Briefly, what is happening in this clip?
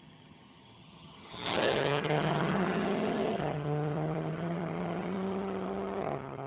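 2016 Volkswagen Golf GTI Mk7's 2.0-litre turbo four-cylinder launched at full throttle, its revs rising hard and dropping sharply at two quick dual-clutch upshifts before the sound fades away.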